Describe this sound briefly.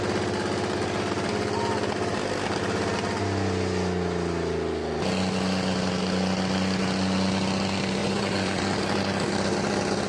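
Diesel tractor engine revved hard.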